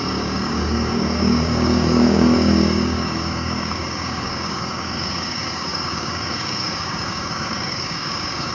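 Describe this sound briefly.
Steady roaring hiss of the LPG gas burner heating a hand-cranked cast-iron popcorn pressure cooker as its drum is turned.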